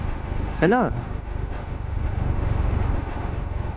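Honda H'ness CB350's air-cooled single-cylinder engine running steadily at cruising speed, with low wind rumble on the rider's microphone.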